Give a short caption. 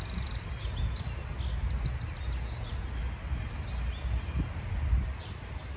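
Songbirds chirping in short, repeated notes over an uneven low rumble.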